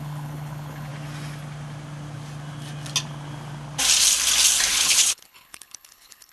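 A steady low hum for about four seconds, then tap water running hard into a sink as an aloe leaf is rinsed under it, lasting about a second and a half and cutting off abruptly. After that come only faint scattered clicks of the leaf being handled on a cutting board.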